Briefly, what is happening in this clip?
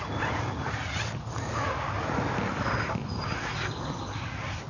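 Foam applicator pad rubbing tire dressing onto a rubber tire sidewall in repeated back-and-forth strokes, with some squeaking.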